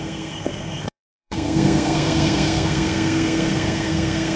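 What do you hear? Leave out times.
A steady mechanical hum, cut by two brief gaps of silence, with a few light clicks and taps.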